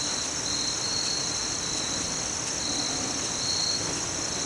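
Crickets trilling steadily in a high chorus, one band continuous and a slightly lower one pulsing on and off, over a faint even rush from a creek.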